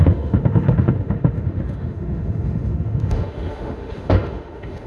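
Aerial fireworks bursting: a rapid run of bangs and crackles over the first second and a half, then a quieter stretch broken by one loud boom about four seconds in.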